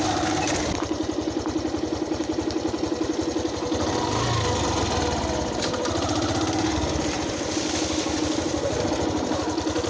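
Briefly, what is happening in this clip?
Motorcycle engine running steadily.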